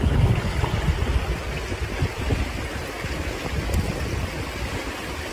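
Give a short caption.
Shallow river water running over stones, with gusts of wind buffeting the microphone in uneven low rumbles.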